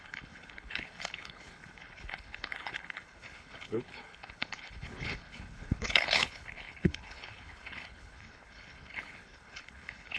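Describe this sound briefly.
Clear plastic zip-top bag rustling and crinkling as raw rack of lamb is worked around inside it, with many small clicks and crackles.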